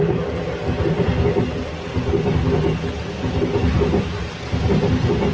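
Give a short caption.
N gauge model freight trains running along the layout's track close by. A small electric locomotive motor hums steadily under a dense rattle of wheels clicking over the rail joints and points.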